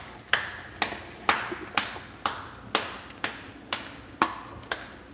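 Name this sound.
tapping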